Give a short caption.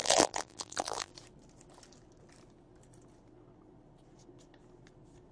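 A foil trading-card pack wrapper being torn open and crinkled.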